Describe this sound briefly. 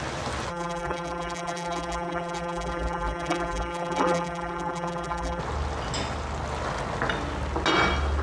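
Prawn gravy cooking in a nonstick frying pan with a steady sizzle.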